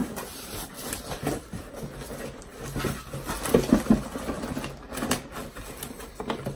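Cardboard shipping box and its packing material being handled and pulled apart by hand: rustling, scraping and scattered soft knocks, with a few louder knocks near the middle.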